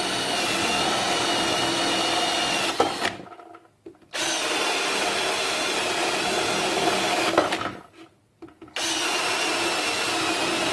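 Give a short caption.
Kimo 20V cordless drill boring a spade bit into a wooden board. Scattered handling clicks and knocks come first.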